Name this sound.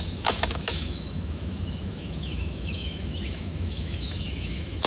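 air rifle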